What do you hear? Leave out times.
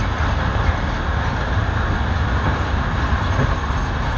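Train of loaded coal wagons rolling steadily past on the track, a continuous low rumble of wheels on rails.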